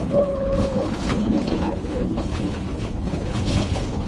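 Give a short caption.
Passenger train in motion, a steady rumble with the clickety-clack of wheels over rail joints.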